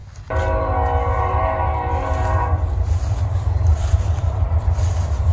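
A horn blast that starts suddenly and holds one steady chord for about two seconds, over a low rumble that keeps going after the horn stops.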